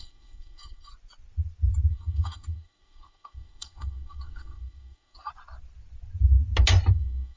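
Kitchen knife cutting mushrooms on a cutting board: scattered light clicks and taps, with one sharper knock about six and a half seconds in. A low rumble comes and goes underneath.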